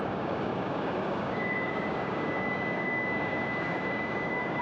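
Steady, loud rushing noise from the coupled E5 and E6 series Shinkansen standing at the platform. A steady high-pitched tone joins about one and a half seconds in.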